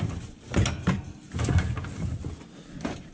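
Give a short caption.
Stored junk being handled and moved by hand: irregular knocks, clunks and scrapes of wood and metal.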